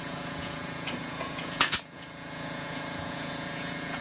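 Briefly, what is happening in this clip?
A small engine drones steadily under building work.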